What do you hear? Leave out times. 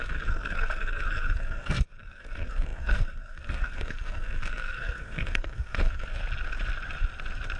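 Mountain bike riding fast down a dirt forest trail, heard from a camera on the bike or rider: wind buffeting the microphone over tyre noise, with the bike knocking and rattling over bumps and roots.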